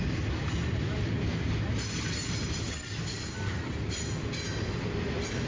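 Double-stack intermodal freight cars rolling past on steel rails with a steady heavy rumble. The wheels squeal high-pitched from about two seconds in for a second and a half, and again briefly near the end.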